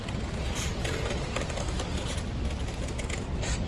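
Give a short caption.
Scissors snipping through a folded sheet of paper: faint, irregular snips and paper rustle.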